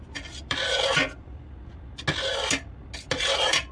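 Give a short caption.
Kitchen knife cutting set goat-milk curd in a stainless steel pot, making checkerboard cuts: the blade scrapes against the pot in about five short strokes, with a few sharp clicks in between.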